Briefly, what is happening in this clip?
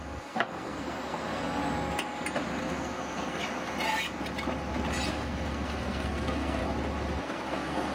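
Hydraulic demolition excavator at work on a concrete structure: its diesel engine running steadily under scattered cracks, knocks and clatter of breaking concrete and falling debris.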